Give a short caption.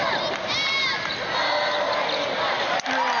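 Live college basketball game in an arena: the ball bouncing on the hardwood as it is dribbled, sneakers squeaking on the court, and players and the crowd calling out. The sound starts abruptly.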